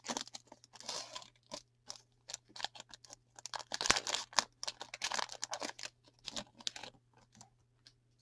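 Foil wrapper of a 2020 Mosaic football card pack being torn open and crinkled by hand: a run of short crackles and tears, busiest in the middle and dying away near the end.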